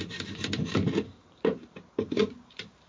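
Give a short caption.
Hammer blows on wooden boards, many separate strikes, with several stretches of rasping, scraping wood noise in between as boards are worked and fitted.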